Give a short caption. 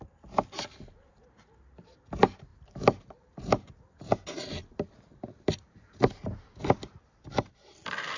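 Kitchen knife slicing small firm feijoa fruits and other fruit on a wooden cutting board: sharp, irregular knocks of the blade through the fruit onto the board, in short runs of several cuts.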